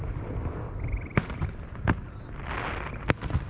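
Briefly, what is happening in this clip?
Aerial fireworks shells bursting from about 4,000 feet away: about six sharp booms, roughly in pairs.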